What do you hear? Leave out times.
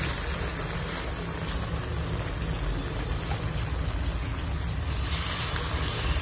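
Batter-coated jackfruit pieces deep-frying in hot oil in a kadai.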